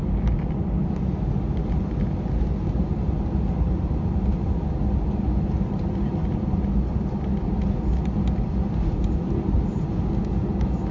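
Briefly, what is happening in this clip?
Airbus A320 cabin noise while taxiing: a steady low rumble of the jet engines at idle and the airframe rolling over the taxiway, with a faint steady whine above it.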